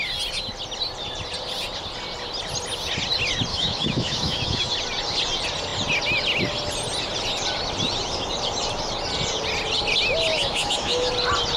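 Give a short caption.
A flock of American goldfinches twittering at a feeder: a continuous chatter of quick, high chirps.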